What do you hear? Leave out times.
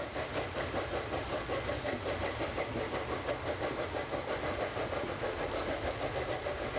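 Saxon IK class narrow-gauge steam locomotive No. 54 getting its train under way. There are a few knocks early.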